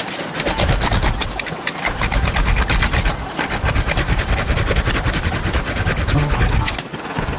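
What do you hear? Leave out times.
Rapid mallet blows on a sheet of aluminium held over a hollowed tree stump, as the panel is hammered into a curve.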